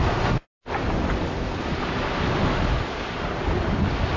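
Gentle waves washing onto a sandy beach, with wind buffeting the microphone as a steady low rumble. The sound cuts out completely for a moment about half a second in, then resumes.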